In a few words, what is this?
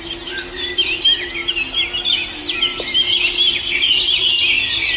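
birds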